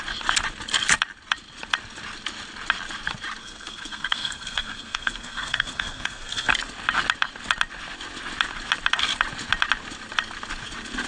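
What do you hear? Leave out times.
Off-road dirt bike engine running at low revs along a rocky trail, heard as a rapid, even train of sharp pulses.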